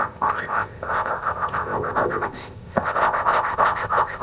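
White Faber-Castell Pitt pastel pencil scratching across textured pastel paper in quick, repeated short strokes, with a brief pause a little past halfway.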